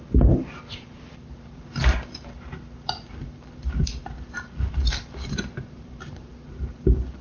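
A metal muffin tin set down on a table with a heavy thump about half a second in, then scattered clicks and knocks as wooden chopsticks lever the muffins in their paper cups out of the tin and the tin knocks against a wire cooling rack.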